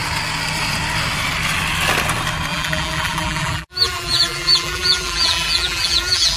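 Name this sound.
chick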